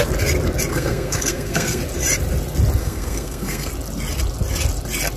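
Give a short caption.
A metal fork stirring a thickening wine-and-flour sauce in a frying pan, scraping and clicking repeatedly against the pan.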